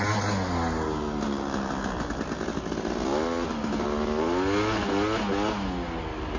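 Piaggio Zip scooter fitted with a swapped-in 125cc Gilera Runner engine, revving as it rides away. Its pitch falls and rises several times with the throttle, and it is loudest at the start.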